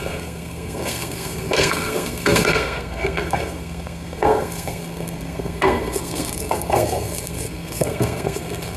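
A metal spoon and a glass bowl clinking and scraping against a stainless steel stockpot as diced zucchini goes in and is stirred: about half a dozen sharp knocks spread out, over a faint sizzle of vegetables cooking in olive oil.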